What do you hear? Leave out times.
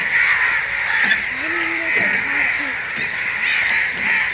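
A large flock of crows calling together, with many caws overlapping into a continuous chorus.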